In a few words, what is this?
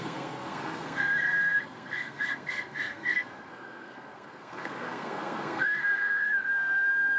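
whistling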